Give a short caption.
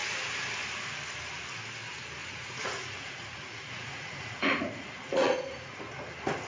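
Ground green masala paste sizzling in hot oil in an aluminium kadai.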